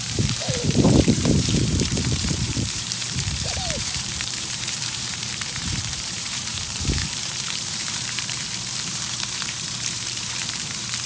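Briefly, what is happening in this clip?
Splash pad water jets hissing steadily, spray pattering on wet concrete.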